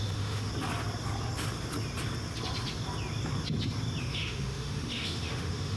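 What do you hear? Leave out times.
Steady high-pitched chorus of insects, with a couple of knocks.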